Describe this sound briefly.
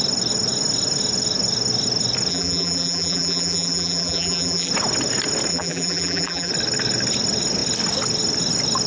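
Crickets and other insects chirping steadily, several high trills over a fast pulsing chirp.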